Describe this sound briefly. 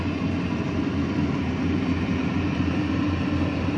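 Yanmar YH850 rice combine harvester running steadily while cutting and threshing, its diesel engine and machinery droning. The sound grows gradually louder as the machine draws closer.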